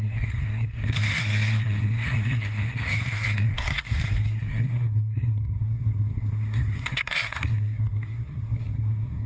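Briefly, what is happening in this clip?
Seat Leon FR's engine running steadily as the car drives across a wet skid pad.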